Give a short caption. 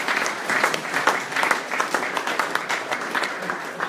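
Audience applauding.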